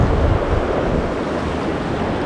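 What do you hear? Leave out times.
Shallow river rushing over rocks in riffles, a steady hiss of moving water.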